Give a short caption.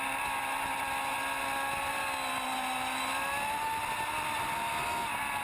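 Sport bike engine at racing revs, heard from on board. Its pitch falls steadily as the bike brakes hard into a corner, breaks briefly at gear changes.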